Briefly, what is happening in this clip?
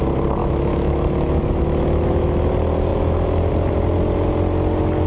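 Go-kart engine heard from the driver's seat at racing speed, climbing steadily in pitch along the straights and dropping away sharply each time the throttle is lifted for a corner.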